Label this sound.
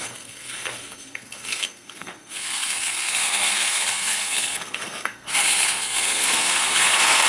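seaweed crumbling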